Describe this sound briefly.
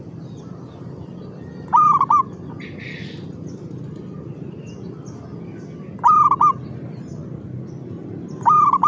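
Zebra dove (perkutut) cooing.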